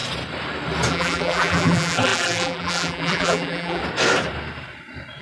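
Hands patting and pressing large ceramic wall tiles into their adhesive, giving a few faint, short knocks and rubs on the tile faces.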